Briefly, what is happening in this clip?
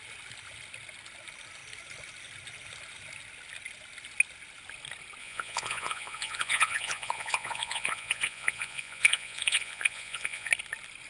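Shallow rocky creek running over stones.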